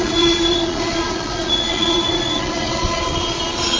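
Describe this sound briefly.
Amtrak passenger coaches rolling past a station platform.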